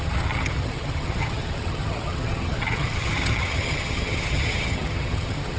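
Wind buffeting the camera microphone as a low, uneven rumble, with rustling and light clicks from a paraglider pilot's gloves, risers and brake toggles being handled. A louder rustle comes around three to four seconds in, and a single knock about four and a half seconds in.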